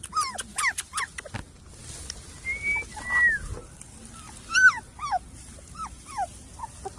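Portuguese Water Dog–Standard Poodle cross (Porti-Doodle) puppy whimpering and yipping: short, high, falling cries in quick runs, with a couple of longer drawn-out whines about three seconds in. A few sharp clicks come in the first second or so.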